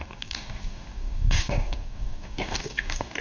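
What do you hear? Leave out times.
Fine-mist spray bottle of micellar water pumped over and over close to the microphone.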